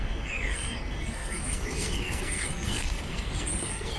Thamesmead, UK - Birds of Southmere Park Way
Recorded with a stereo pair of DPA 4060s and a Marantz PMD661.